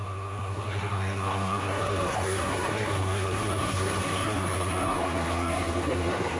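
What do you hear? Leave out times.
EMD WDP4B diesel locomotive (16-cylinder two-stroke engine) passing at speed.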